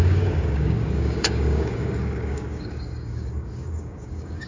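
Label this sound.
engine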